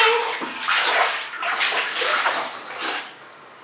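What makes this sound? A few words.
water splashing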